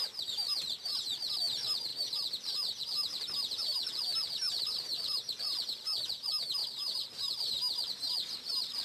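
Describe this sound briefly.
A flock of day-old kampung chicks peeping together without pause: many short, high chirps, each falling in pitch, overlapping into one steady chorus.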